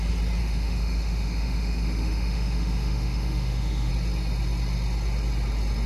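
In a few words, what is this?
diesel engine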